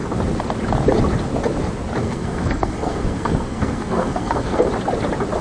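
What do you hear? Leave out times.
Small waves lapping and slapping irregularly against the hull of an aluminium fishing boat, with a low wind rumble on the microphone.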